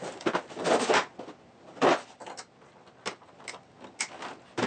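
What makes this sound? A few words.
packaging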